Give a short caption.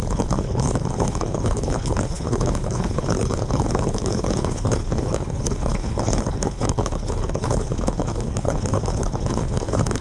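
Wind buffeting the microphone of a moving bicycle rider: a loud, steady low rumble.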